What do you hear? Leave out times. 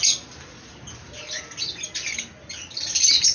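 Lovebirds calling.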